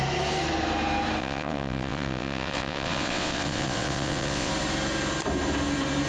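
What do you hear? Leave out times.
Heavy tractor diesel engines running steadily, a low even engine drone: a Challenger rubber-tracked tractor pushing chopped silage up the clamp with a push blade, after a tipping silage trailer.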